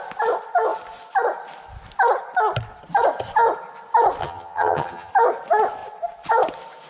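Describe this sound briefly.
A redtick English coonhound barking treed.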